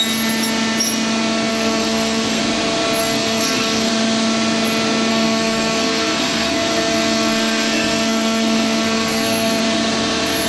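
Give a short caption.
Roundo R-21-S section bending machine running steadily as its rolls bend a square steel bar into a ring: a constant mechanical hum with a fixed whine over it.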